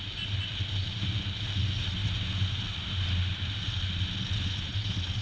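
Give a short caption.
Royal Enfield Himalayan's single-cylinder engine running steadily on the move.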